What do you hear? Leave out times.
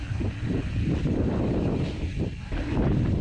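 Mountain bike ridden fast down a dirt singletrack: tyres rolling over dirt and the bike rattling over bumps, with wind noise on the camera microphone.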